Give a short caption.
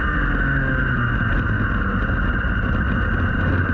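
Rotax Max 125cc single-cylinder two-stroke kart engine heard on board: it starts at low revs.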